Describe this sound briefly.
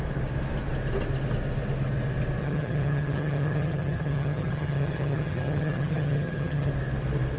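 Tractor engine running steadily under mowing load, heard from inside the cab: an even low drone with a faint steady whine above it.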